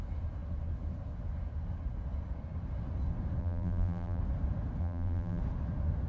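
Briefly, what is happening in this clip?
Shinkansen train running, heard inside a passenger car.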